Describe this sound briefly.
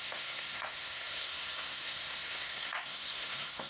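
Chopped onion sizzling in hot oil with ginger and garlic in a non-stick wok as it is scraped in from a plate and stirred with a wooden spoon. A steady hiss, with a few short clicks of the spoon against the plate and pan.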